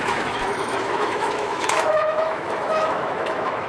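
Large sliding warehouse gate pushed open by hand, rolling along its track with a steady rumbling scrape and two short squeals near the middle.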